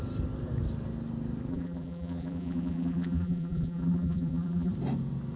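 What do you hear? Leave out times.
Low, steady rumbling noise with a faint steady hum under it, and a few faint clicks.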